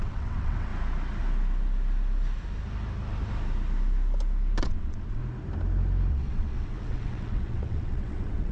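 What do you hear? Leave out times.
Toyota Prado's engine and tyres heard from inside the cabin as it pulls away and drives over soft beach sand.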